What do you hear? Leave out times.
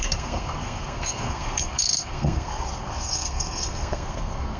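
Socket wrench clicking and metal tools clinking as the crankcase bolts of a Honda CB125F engine are undone one by one.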